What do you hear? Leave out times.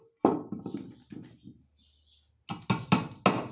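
Small hammer driving nails into the top board of a wooden box frame.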